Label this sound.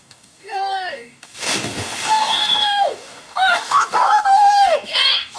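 splash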